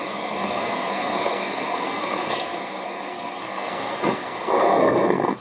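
A JVC CRT television's speaker hissing with loud, steady white-noise static from an untuned channel. The hiss swells louder briefly near the end, then cuts off sharply as the set locks onto a station.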